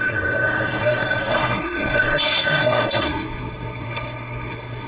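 Bend/Force 8 ft 145-ton CNC press brake making a bend in thin sheet metal: its drive gives a steady whine, a sharp clack comes about two and a half seconds in, and the whine stops a little after three seconds.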